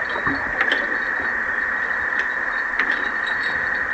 Varvsgatan, Härnösand, Sverige - Under water
The sound is recorded underwater at the quay on Kronholmen in Härnösand. It's a strong wind. The sound is recorded with hydrophonic microphones.
16 September 2020, 20:33